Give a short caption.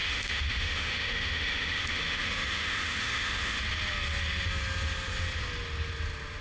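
Polaris Indy 500 snowmobile's two-stroke engine running at speed with wind noise.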